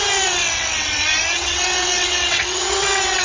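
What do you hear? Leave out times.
Dremel rotary tool with a sanding drum running at high speed, a steady whine that sags in pitch several times as the drum is pressed onto the work, buffing the cut-off steel screw ends flush on a Milwaukee M18 battery casing.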